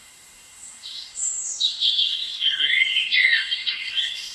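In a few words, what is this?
songbird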